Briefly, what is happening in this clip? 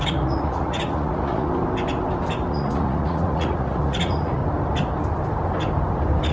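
Male Nuttall's woodpecker calling.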